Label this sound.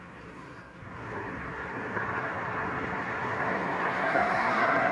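traffic noise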